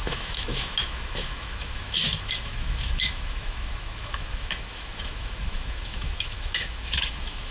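Irregular metallic clicks and knocks from a collapsed aluminium telescoping ladder being handled and fitted against a rooftop tent's mount. The loudest knock comes a little under two seconds in.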